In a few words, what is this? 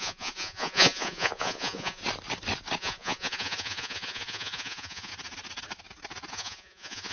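wood scraping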